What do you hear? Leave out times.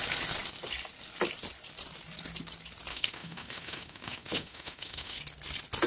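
Pork bola-bola patties deep-frying in oil in a wok: a dense, irregular crackling and popping.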